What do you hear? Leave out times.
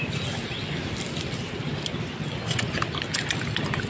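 Hands digging and groping in wet mud and water under a rotting tree stump.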